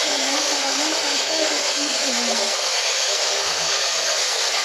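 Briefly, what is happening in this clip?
Spirit box (PSB11) hissing with steady, loud radio static, with faint muffled voice fragments underneath.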